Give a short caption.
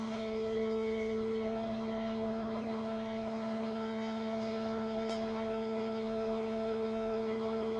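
Tilt table's hydraulic drive humming with one steady pitched tone as the platform slowly tilts the tracked vehicle over, with a few faint ticks now and then.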